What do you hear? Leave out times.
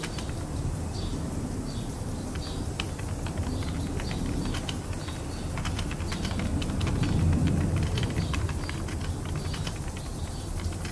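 Typing on a computer keyboard: a run of quick, irregular keystrokes.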